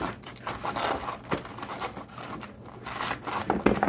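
Knife sawing through the crunchy fried crust of Korean rice hot dogs, an irregular run of scratchy, crackling strokes.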